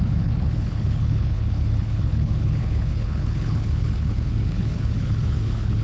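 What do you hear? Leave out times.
Light single-engine propeller plane's engine running steadily at low power as it taxis, a constant low drone.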